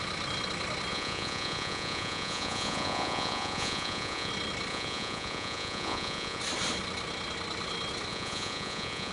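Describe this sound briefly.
Articulated city bus reversing slowly with its engine running and its reversing alarm sounding a steady, evenly repeating high beep.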